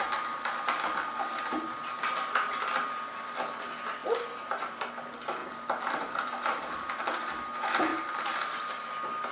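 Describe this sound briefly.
Horizontal auger juicer running with a steady motor whine while carrot sticks are pushed in and crushed, giving irregular crunching cracks.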